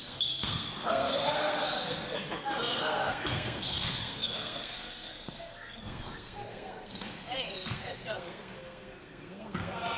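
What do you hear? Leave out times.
Basketball bouncing on a hardwood gym floor during a game, with sneakers squeaking and players' voices calling out, all echoing in a large hall.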